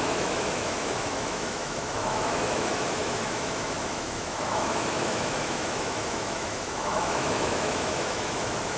Nürtingen, Deutschland - 500m
training on a rowing machine ergometer